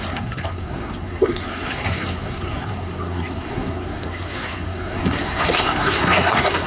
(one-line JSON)
{"title": "Rockport, MA, USA - Inside the Jetty", "date": "2012-05-26 15:05:00", "description": "I took a slight risk and placed my microphone recorder inside the rocks of the Jetty a little closer to the water. I didn't want to leave it for long.", "latitude": "42.66", "longitude": "-70.61", "altitude": "2", "timezone": "America/New_York"}